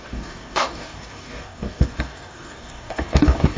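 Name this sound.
keyboard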